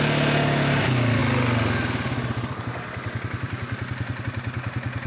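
ATV engine running under way, then easing off about two seconds in and settling into an idle with a fast, even putter as the quad comes to a stop.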